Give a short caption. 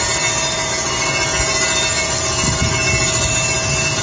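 Crankshaft grinding machine running, its wheel grinding a journal on a Mitsubishi 6D22 crankshaft: a steady machine hum with a constant tone and a hiss of grinding.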